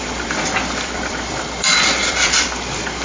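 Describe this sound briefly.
A metal utensil stirring a pot of soup, clinking against the pot's side several times.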